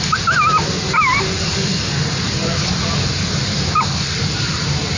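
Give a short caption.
Newborn puppies squeaking and whimpering while they suckle: short, high squeals that slide up and down in pitch, coming in scattered clusters, with a steady low hum underneath.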